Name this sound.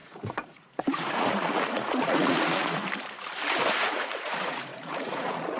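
water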